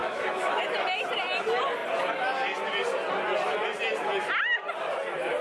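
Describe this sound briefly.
Crowd chatter: many people talking at once in a large room.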